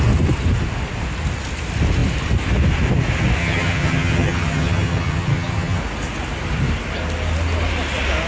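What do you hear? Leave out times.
City street ambience with traffic rumbling.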